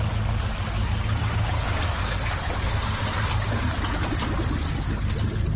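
Water washing and trickling around a boat being launched, over the steady low hum of an idling engine.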